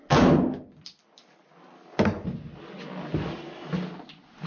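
A single 9 mm pistol shot from a Glock 17, fired into a knife handle lying on a board, about a quarter-second in, with a short echo. A smaller sharp knock follows about two seconds later, then a few footsteps on brick paving.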